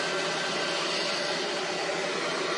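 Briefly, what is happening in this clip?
Steady rushing background noise with a few faint steady hum tones beneath it and occasional slow swells of higher hiss. There are no distinct knocks or other events.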